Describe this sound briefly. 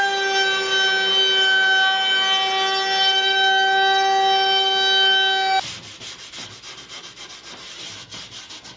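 Router in a router table spinning with a steady high whine.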